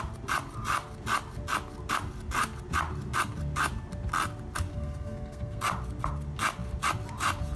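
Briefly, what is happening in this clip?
Kitchen knife thinly slicing lemongrass stalks on a bamboo cutting board.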